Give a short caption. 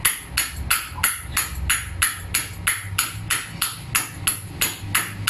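Motorcycle engine valve being hand-lapped into its seat in the cylinder head with coarse lapping compound.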